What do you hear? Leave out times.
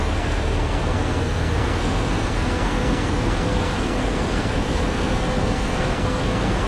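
Truck's diesel engine running hard as it climbs a hill road, heard from inside the cab, with a steady whine over the engine noise.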